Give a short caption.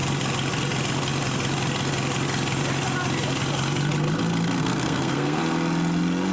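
Portable fire pump engine running steadily.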